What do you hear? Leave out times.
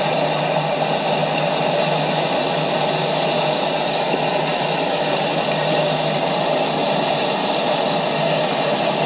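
Steady rushing noise of fast river water and waves, played back through computer speakers.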